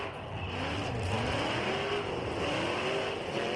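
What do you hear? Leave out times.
Several demolition derby cars' engines revving hard, their pitch rising and falling again and again as the cars accelerate and ram one another, with now and then the short crack of a crash.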